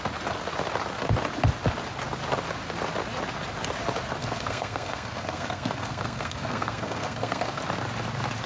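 Steady rain falling on a roof, with two sharp knocks close together about one and a half seconds in. A chicken calls briefly near the end.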